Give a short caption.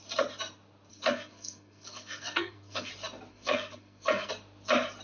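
Kitchen knife chopping fresh herbs on a wooden cutting board.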